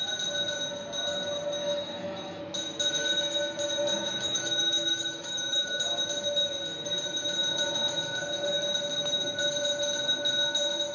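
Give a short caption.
Temple bells ringing continuously for the deeparadhana lamp offering, a steady high-pitched ringing.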